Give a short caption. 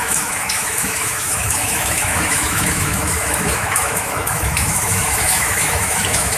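Heavy rain pouring steadily, with a low rumble underneath.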